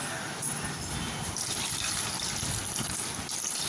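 Water poured from a cup into an aluminium pressure cooker onto chopped chayote and chana dal: a quiet, steady trickle and splash of liquid.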